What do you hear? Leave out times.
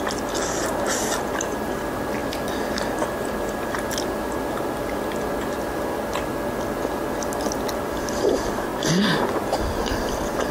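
Close-miked chewing of sticky sauce-glazed chicken and chewy rice cakes off skewers: soft, wet mouth clicks and smacks, scattered and irregular, over a faint steady hum.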